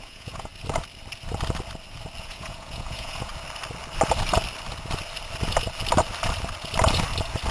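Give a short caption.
Mountain bike rattling and clattering over a bumpy dirt trail: irregular sharp knocks from hits over rough ground, over a low rolling rumble.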